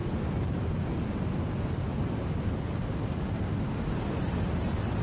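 Steady rushing of water echoing in a narrow rock gorge: an even, unbroken noise of a mountain torrent.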